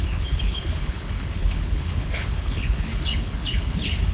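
Rural outdoor ambience: a steady high-pitched insect note, with a bird giving several short falling chirps in the second half, over a low rumble.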